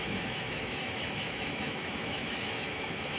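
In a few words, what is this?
insects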